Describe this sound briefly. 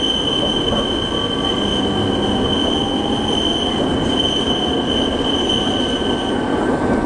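Electric train running, heard from inside the passenger car: a steady running noise with a high, steady wheel squeal that comes and goes in several long stretches, as the train takes curves.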